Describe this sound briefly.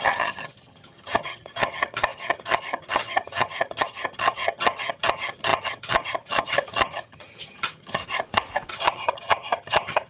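Kitchen knife slicing garlic cloves on a wooden cutting board.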